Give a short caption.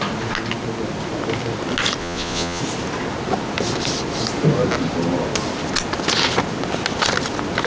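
A small sheet of origami paper being folded and creased by hand on a tabletop: scattered crisp crackles, rustles and sharp clicks of the paper, in a few clusters, over a steady hiss.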